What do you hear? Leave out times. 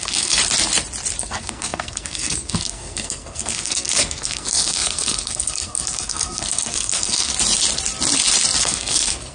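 Plastic courier mailer bag being torn and pulled open by hand, crinkling and ripping in irregular bursts, with a few sharp knocks as the cardboard shoe box inside is handled.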